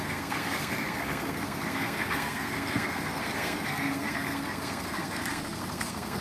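Reversible concrete drum mixer running steadily, its engine drone mixed with a dense rushing noise from the turning drum. It cuts off suddenly about six seconds in.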